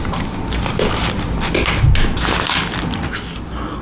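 Chewing a bite of chicken shawarma with the paper wrapper crinkling in the hands, a few sharper crackles standing out.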